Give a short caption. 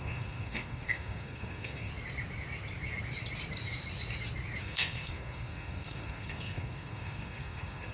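A steady, high-pitched chorus of forest insects, holding two even pitches throughout.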